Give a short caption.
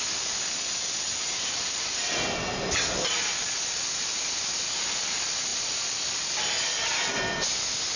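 Automatic packaging machine with vibratory bowl feeders running: a steady, loud hiss-like noise, broken a few times by short louder disturbances.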